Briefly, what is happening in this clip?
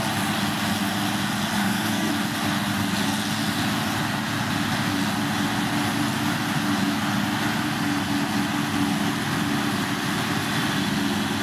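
Diesel engines of silage machinery (John Deere tractors and a forage harvester) running steadily under work.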